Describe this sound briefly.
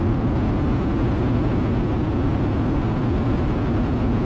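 Steady wind and road noise from a Harley-Davidson Road King cruising at highway speed, with the V-twin engine's drone underneath. It holds even throughout, with no shifts or revs.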